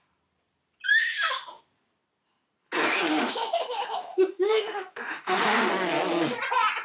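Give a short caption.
Mouth raspberries blown lips-to-lips between a father and his baby.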